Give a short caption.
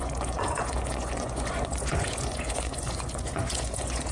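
Browned ground beef and onion sizzling gently in a pot as tomato sauce is added and a wooden spoon stirs it through the meat, with a few scattered sharp taps against the pot.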